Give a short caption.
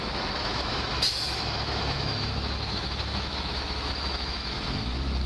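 Diesel engines of an asphalt paver and a dump truck running steadily at work.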